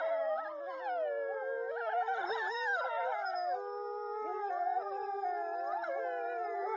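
Grey wolves howling in chorus: several long, overlapping howls that slide up and down in pitch without a break.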